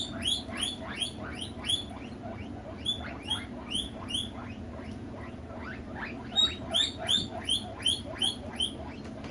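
Guinea pig wheeking: high, rising squeals repeated about three times half a second in runs, with a pause of a couple of seconds partway through.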